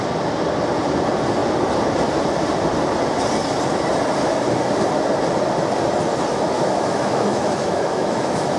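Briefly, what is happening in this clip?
Freight train of open-top wagons passing through at speed.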